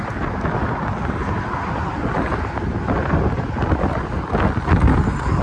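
Wind buffeting the microphone in a steady low rumble, with a stronger gust about five seconds in.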